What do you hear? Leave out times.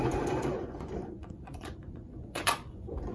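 Juki sewing machine stitching a seam through flannel in several runs, stopping and starting again, with a few sharp clicks between runs.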